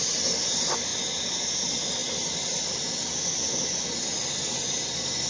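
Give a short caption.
Gravity-feed paint spray gun hissing steadily with compressed air as it sprays paint onto a car body panel, with a high whistling note that wavers slightly.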